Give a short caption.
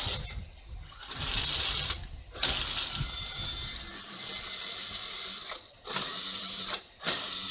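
Friction-drive e-bike motor spinning the bicycle's rear tyre with the wheel off the ground, a high whine that starts and cuts off again and again as the throttle is worked on and off.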